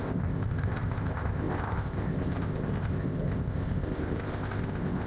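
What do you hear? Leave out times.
Steady rush of wind buffeting the microphone and rumble of tyres over a loose dirt and gravel track on a fast e-mountain bike descent.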